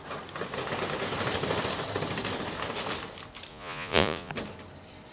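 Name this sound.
roller shutter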